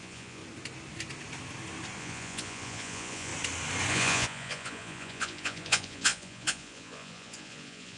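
Small metal parts clicking, about six sharp clicks in quick succession over a second and a half, as nuts and washers are handled while a coil-spring rear shock absorber is fitted onto its mounting stud. Before that, a steady background hum swells and cuts off abruptly.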